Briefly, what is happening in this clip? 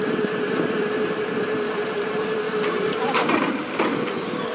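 Heavy crane machinery running with a steady whine over a rushing noise.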